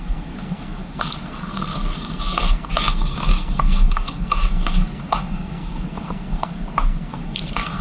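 Wooden craft stick stirring acrylic pouring paint in a plastic cup: an irregular run of small clicks and scrapes as the stick knocks against the cup, starting about a second in.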